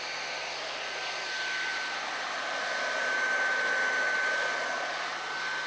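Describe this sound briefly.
Hot-air heat gun blowing steadily, a thin whistle over the rush of air, swelling and fading a few times as the nozzle is moved around a molded heat-shrink boot to soften it.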